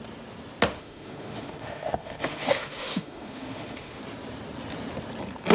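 Mostly near silence, with faint handling of soft roasted peppers on a plastic cutting board: a light tap about a second in, a few small wet sounds in the middle, and a louder soft thump near the end.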